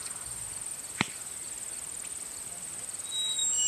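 A high, steady insect buzz with a fast pulse, from crickets or similar field insects, broken by two sharp clicks: one about a second in and a louder one near the end.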